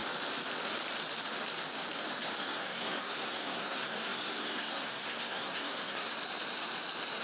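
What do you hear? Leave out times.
Heavy rain pouring down steadily onto wet pavement and standing water: a dense, even hiss of countless drops.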